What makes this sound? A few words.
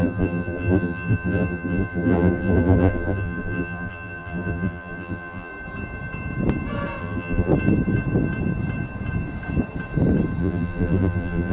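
level crossing bell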